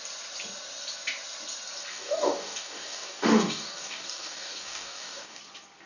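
Kitchen tap running steadily into a sink, turned off near the end. Two short, louder noises come in the middle, the second the loudest.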